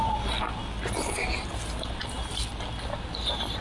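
Close-up wet chewing and mouth sounds of a person eating braised meat, with scattered short soft clicks and smacks.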